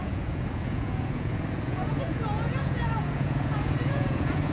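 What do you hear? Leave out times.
Street ambience.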